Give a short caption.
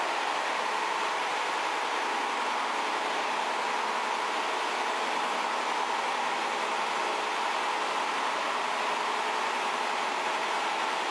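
Industrial wide-belt sanding machine running with a loud, steady noise.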